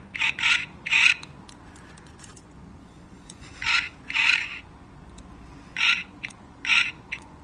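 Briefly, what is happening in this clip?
A pig-shaped keychain flashlight being pulled out and handled: a series of short rasping sounds, in twos and threes, about nine in all.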